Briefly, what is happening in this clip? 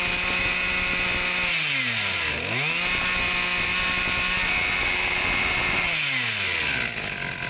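Backpack brush cutter's small engine.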